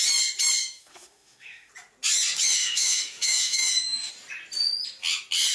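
Green Psittacula parakeet hen on her eggs in a wooden nest box, squawking harshly at the opened box: runs of rapid calls, several a second, with a short lull about half a second in.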